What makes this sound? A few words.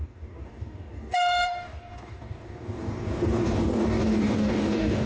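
train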